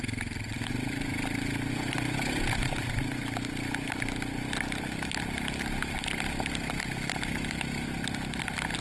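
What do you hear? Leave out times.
Dirt bike engine running steadily at low, even speed, with frequent sharp clicks and knocks scattered throughout as the bike goes over a muddy, rutted track.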